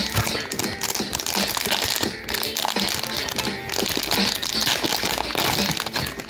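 Foil wrapper of a Prizm Monopoly trading-card pack crinkling and tearing as it is opened by hand, an irregular crackle throughout.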